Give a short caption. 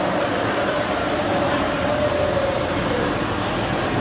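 Model train running past on its track: a steady motor hum and the rolling of its wheels, with a faint tone that wavers slightly in pitch.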